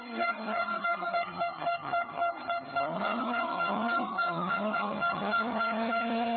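A rally car's engine rising and falling in pitch as it brakes, changes gear and accelerates through a bend. Over it, a horn toots in quick repeated blasts, about four a second, stopping about six seconds in.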